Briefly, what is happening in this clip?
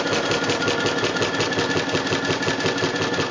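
A 3½-inch-gauge model Kerr Stuart tank locomotive running light with its wheels spinning clear of the rails on blocks, its cylinders beating out a fast, even exhaust rhythm.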